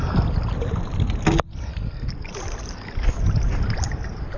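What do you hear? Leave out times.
Water noise from an action camera in and at the sea.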